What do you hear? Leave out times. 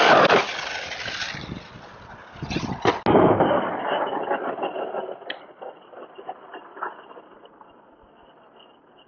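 Arrma Kraton EXB 6S RC monster truck running hard over dirt.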